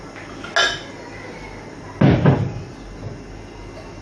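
Glassware clinking: a sharp, ringing clink about a second in as the glass milk jug touches the drinking glass, then a louder, duller knock a little after two seconds as the glass jug is set down on the table.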